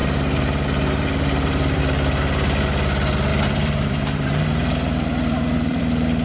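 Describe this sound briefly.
The engine of a 7¼-inch gauge miniature Class 47 locomotive idling steadily.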